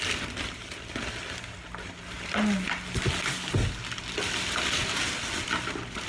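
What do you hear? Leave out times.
Plastic shopping bags rustling and crinkling as groceries are unpacked, with a few sharp knocks.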